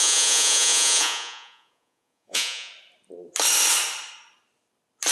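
Graco handheld airless paint sprayer's pump running in trigger bursts: one long burst of just over a second, then three shorter ones, each dying away quickly after release.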